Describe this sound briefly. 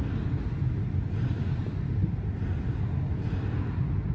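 Steady low rumble of a car being driven, heard from inside the cabin: engine and tyre road noise.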